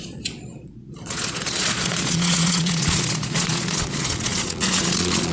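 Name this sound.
plastic bag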